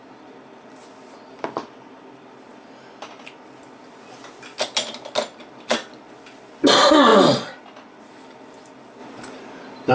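A few light clicks and taps of items being handled on a workbench, then a man clears his throat about six and a half seconds in, one short rasp falling in pitch.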